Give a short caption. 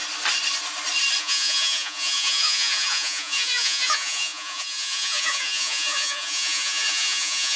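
Pencil scratching along a steel rule on a pine board as lines are marked out, with light clicks and taps of the rule and square block on the wood.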